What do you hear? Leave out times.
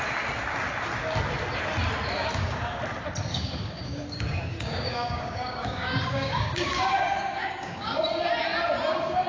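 Indoor basketball game in a gymnasium: a ball bouncing on the hardwood floor, sneakers squeaking, and spectators and players shouting in the echoing hall.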